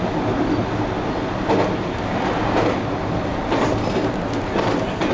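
JR West 221 series electric train running along the track, heard from inside the front car. A steady running rumble is broken by a series of irregular clacks from the wheels.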